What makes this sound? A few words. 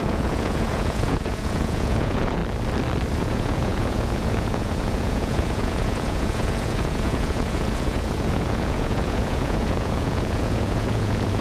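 drone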